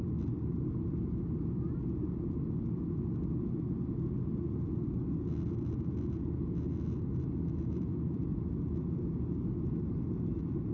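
Steady low roar inside the passenger cabin of a Boeing 737-800 in flight: its CFM56 engines and the airflow over the fuselage, heard as an even, unbroken rumble.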